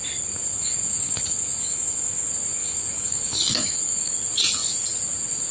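Two soft clicks as a small plastic balm tin is handled and turned in the fingers, about three and a half and four and a half seconds in, over a faint steady high-pitched tone like an insect's trill.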